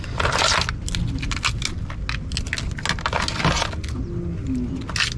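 Boiled swimming crabs' shells cracking and snapping as their carapaces are pried off by hand: an irregular run of sharp clicks and crunches.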